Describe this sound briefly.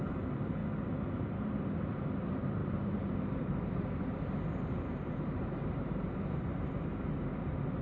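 Car driving at a steady speed, heard from inside the cabin: a continuous, even hum of engine and tyre-on-road noise.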